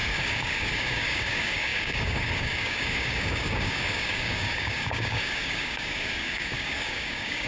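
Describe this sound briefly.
Thunderstorm wind gusting hard with rain, with repeated sharp snaps and knocks from a flapping fabric shade sail and loose objects.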